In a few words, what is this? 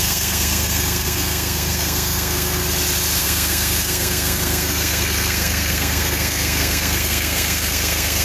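threshing machine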